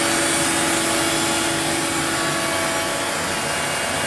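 Onefinity CNC router's spindle running steadily as the bit cuts the outline of a cow into a wood sheet, an even hum with steady tones under a continuous cutting hiss.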